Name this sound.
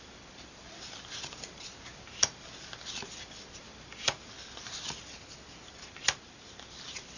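playing cards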